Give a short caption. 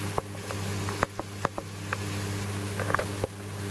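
Reef aquarium's pumps and circulating water giving a steady low hum with a running-water hiss, broken by many irregular sharp clicks and pops, some in quick runs.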